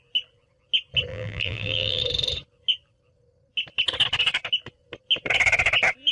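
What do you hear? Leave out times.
Baillon's crake calling.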